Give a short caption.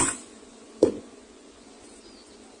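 Longbow shots.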